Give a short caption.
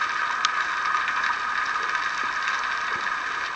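Underwater ambience heard through a waterproof camera housing: a steady hiss with scattered faint clicks and crackles.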